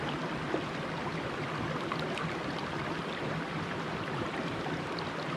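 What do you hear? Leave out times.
Shallow rocky mountain creek running over stones, a steady rush of water.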